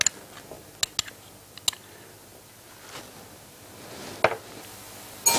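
A few light, sharp clicks of a metal spoon against a glass mixing bowl as honey is spooned onto berries. The loudest click comes a little before the end, followed by a brief clatter.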